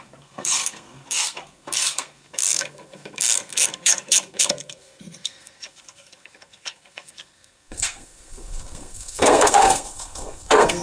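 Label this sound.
ratchet wrench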